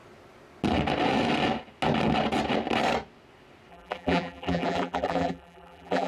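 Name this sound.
boombox radio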